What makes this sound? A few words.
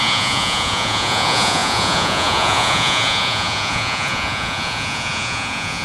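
jet engine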